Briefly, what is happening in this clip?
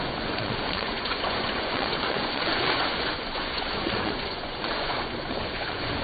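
Water splashing and sloshing as fresh khanom chin rice noodles are rinsed by hand in a plastic colander, with water poured over them from a scoop: a steady, fairly faint splashing.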